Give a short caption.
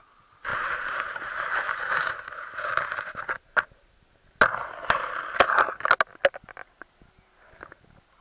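Water noise picked up by an underwater camera: scattered clicks and knocks.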